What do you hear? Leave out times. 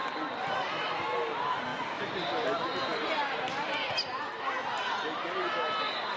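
Volleyballs being hit and bouncing on a hard court again and again, over a steady din of crowd voices and players' calls, echoing in a large hall.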